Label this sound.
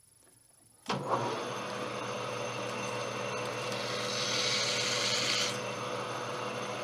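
lathe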